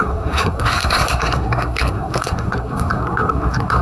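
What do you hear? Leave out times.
A cat crunching and chewing small dry treats from a bowl: a faint, irregular run of crunches and clicks.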